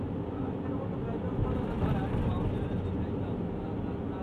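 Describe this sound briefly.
Steady engine and road noise inside a vehicle's cabin while driving in city traffic.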